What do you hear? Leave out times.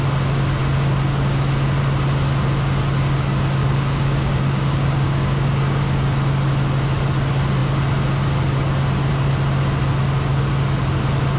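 Light helicopter's engine and rotor in steady cruise, heard from inside the cabin: an even, loud drone with a strong low hum under a wide rush of noise, unchanging throughout.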